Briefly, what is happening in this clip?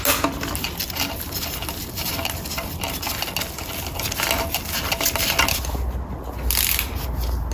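Click-type torque wrench tightening cylinder-head bolts to their first-stage torque on a BMW M52 engine.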